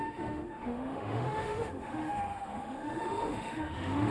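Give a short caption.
Dodge Charger widebody's V8 revving up and down over and over while it drifts in circles, with a steady tire squeal from the spinning rear wheels.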